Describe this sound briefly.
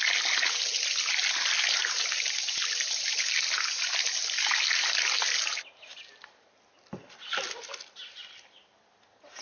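A knife chopping raw chicken on a wooden board.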